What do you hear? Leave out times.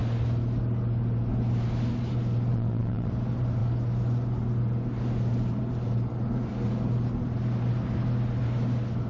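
2018 Nitro Z20 bass boat under way.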